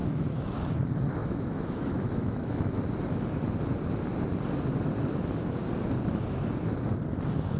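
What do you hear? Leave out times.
Steady wind rush buffeting the microphone of a keychain camera mounted on a flying EasyStar 2 foam RC plane, a constant low rushing noise.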